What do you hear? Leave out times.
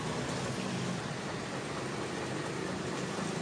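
Road-paving machinery running, a pneumatic-tyred road roller among it, with a steady low engine drone under loud noise.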